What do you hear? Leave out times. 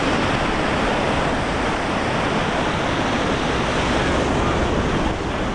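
Steady rushing of a shallow, fast river flowing over gravel bars and small rapids, with some low wind buffeting on the microphone.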